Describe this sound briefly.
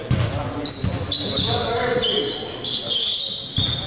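Basketball court sounds in a gym: a ball bouncing on the hardwood floor and short high squeaks of players' shoes. Voices talk in the echoing hall.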